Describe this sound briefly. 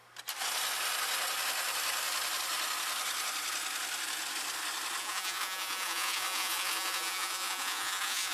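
A few clicks and knocks as the toy's red plastic sphere is handled.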